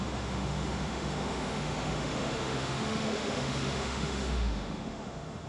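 A steady rushing noise with a low hum under it, easing off about four and a half seconds in.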